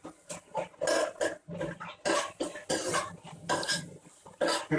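A utensil stirring and scraping onions frying in a pan, in short irregular strokes about three a second.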